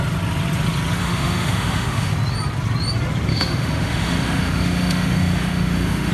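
Steady rumble of road traffic, engines running close by, with a few brief high squeaks about two and a half seconds in.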